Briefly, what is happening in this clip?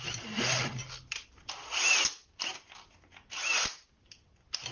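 Cordless drill boring into a steel square tube with a twist bit, run in short stop-start trigger bursts, the motor whining up with each pull.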